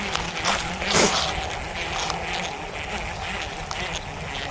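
Baitcasting reel cranked to retrieve line: a faint, steady whir with light ticks, and one soft knock of handling about a second in.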